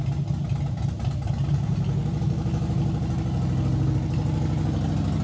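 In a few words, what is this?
motorcycle engine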